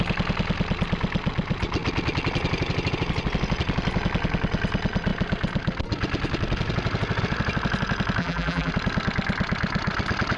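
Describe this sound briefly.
1.5 hp Fairbanks-Morse type Z 'salt block' hit-and-miss stationary engine running steadily, with an even, regular beat.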